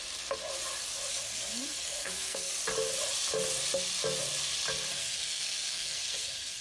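Minced garlic sizzling in melted butter in a pot, stirred with a utensil that clicks and scrapes against the pan several times, most often in the middle. The sizzle drops a little near the end.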